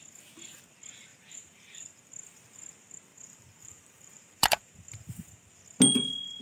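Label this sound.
insects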